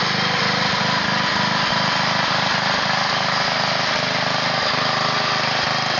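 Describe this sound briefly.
Montgomery Ward riding lawn mower's engine running steadily at an even speed.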